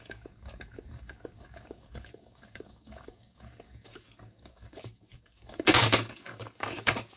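Small hand-cranked die-cutting machine, shimmed for extra pressure, with its rollers drawing a plate sandwich through: a faint low rumble with small clicks as the crank turns. About six seconds in come a few loud clatters as the plates shoot out the far side.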